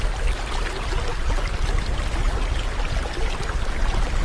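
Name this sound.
waterfall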